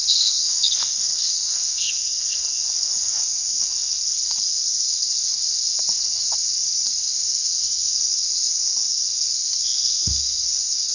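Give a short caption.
Dense insect chorus: a steady high-pitched drone.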